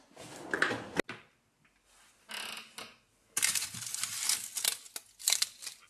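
Kitchen utensils clattering as a hand rummages through a drawer, ending in a sharp knock about a second in. Then a run of rustling and crinkling as an onion is pulled from a mesh bag on a shelf.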